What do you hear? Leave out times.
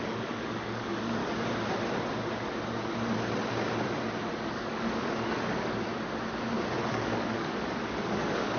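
New York City subway train running past a station platform: a loud, steady rumble with a low hum.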